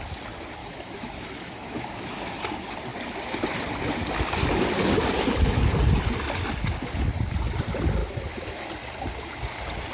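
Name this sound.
waves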